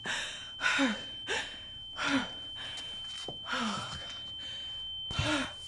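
A woman hyperventilating in a panic attack: quick ragged gasps and sighs about once a second, many ending in a short falling moan. A thin steady high tone sits underneath.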